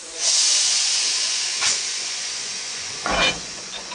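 A sudden loud hiss from the train starts about half a second in and fades slowly over the next few seconds. A sharp click comes near the middle and a heavier clunk near the end.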